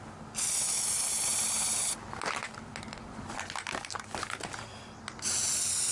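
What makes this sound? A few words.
spray can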